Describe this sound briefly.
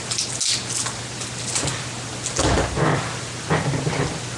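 A plastic DVD case being handled and its plastic wrapping picked at: scattered light clicks and crinkles.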